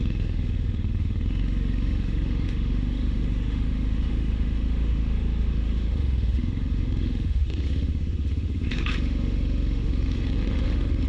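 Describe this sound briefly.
ATV engine running at low trail speed with a steady low rumble.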